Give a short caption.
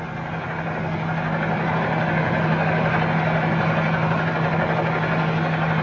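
Steady drone of an aircraft engine heard from inside the cabin, with a constant low hum.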